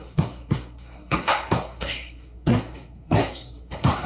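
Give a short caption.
Cardboard shipping boxes being packed and handled.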